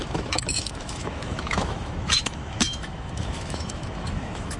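Metal carabiners and rigging hardware clinking and jangling as they are handled, a string of sharp bright clinks at irregular intervals over a steady low rumble.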